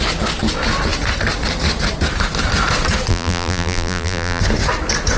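A brush scrubbing caked dirt and mud off an RC buggy's chassis: quick, irregular scratchy strokes of bristles against the chassis.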